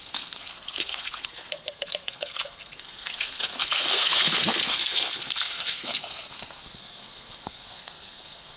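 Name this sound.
stream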